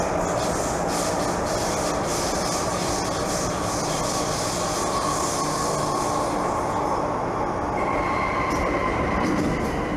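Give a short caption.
MTR M-train electric multiple unit running, heard from inside the driving cab.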